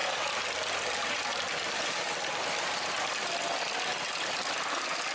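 LEGO Great Ball Contraption modules running: electric motors and plastic gears and chains make a steady mechanical whir and clatter as small plastic balls are lifted and passed along.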